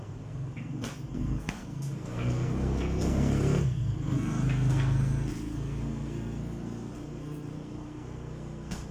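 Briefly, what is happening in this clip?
Boxing-glove punches landing on a hanging heavy bag: scattered sharp thuds with gaps between combinations.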